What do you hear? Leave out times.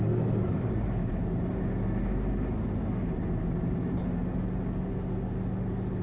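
Mercedes-Benz Citaro C2 G articulated city bus's diesel engine and Voith D864.6 automatic gearbox heard from inside the cabin.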